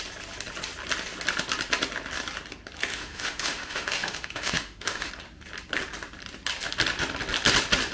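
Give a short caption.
Plastic bag of dry biscuit mix crinkling as it is squeezed and shaken out over a mixing bowl.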